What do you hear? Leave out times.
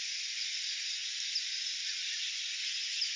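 Forest ambience: a steady high hiss with thin, unbroken high-pitched insect buzzing and scattered short chirps, and a few faint clicks.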